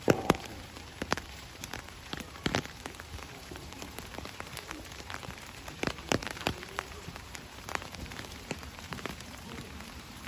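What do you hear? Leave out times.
Steady rain, with heavy drops striking a hard surface close by in irregular sharp taps.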